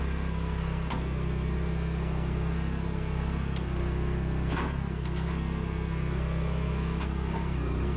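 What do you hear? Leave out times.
An engine running steadily at one constant speed, with a few sharp metallic clanks and knocks over it.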